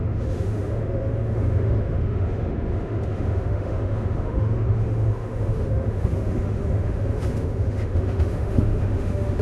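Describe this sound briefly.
Steady low rumble inside a moving gondola cable car cabin as it rides up the cable.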